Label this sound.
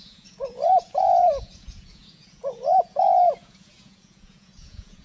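dove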